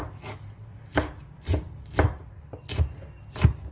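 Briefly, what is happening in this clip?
Chef's knife chopping green chili pepper and green onions on a wooden cutting board.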